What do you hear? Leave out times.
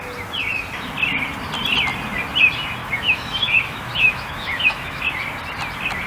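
Many small birds chirping continuously in quick, overlapping short notes, over a faint low steady hum.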